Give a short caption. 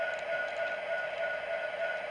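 Model freight train rolling past on the layout track: a steady electric motor whine with an even, regular pulsing as the cars roll by.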